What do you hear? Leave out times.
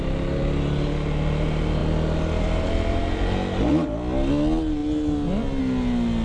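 KTM Duke single-cylinder motorcycle engine pulling at low speed with wind noise on the microphone.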